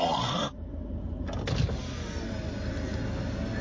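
Car engine idling, heard from inside the cabin as a steady low rumble. A brief rising sound plays at the very start.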